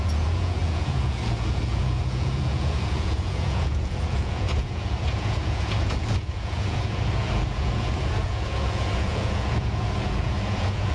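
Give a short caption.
Scania N94UD double-decker bus heard from inside on the move: its diesel engine runs steadily and low, with a faint steady whine above the road and body noise.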